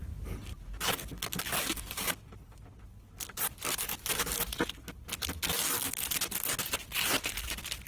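Masking tape being peeled off a laminate-faced furniture board in a series of rips, loudest about five and a half to six and a half seconds in, with short crackles as the strips come away and are crumpled.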